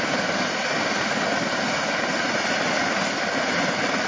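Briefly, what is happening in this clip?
Eurocopter EC120B Colibri helicopter's Turbomeca Arrius turboshaft running during start-up, a steady turbine sound with several constant tones.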